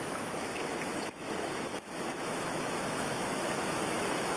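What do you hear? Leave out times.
Steady rushing water.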